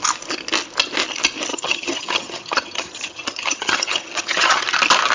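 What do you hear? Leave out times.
Close-miked crunching and chewing of a crispy fried Popeyes spicy chicken tender: crackly crunches as the breading is bitten and chewed, with louder bursts of crunching now and then.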